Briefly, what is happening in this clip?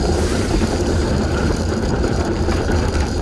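A bob sliding down an ice bobsleigh track: a loud, steady rumble and rattle of the sled running over the ice.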